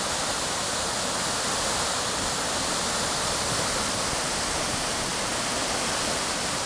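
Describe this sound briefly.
Small waterfall on a rocky mountain stream: whitewater pouring over boulders in a loud, steady rush.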